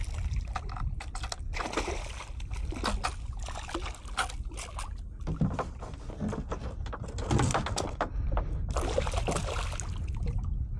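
Irregular splashes, knocks and clicks from a kayak and rod being handled while a hooked snook is fought alongside, over a steady low rumble. The loudest knock comes about two-thirds of the way through.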